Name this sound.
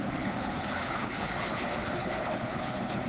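freight train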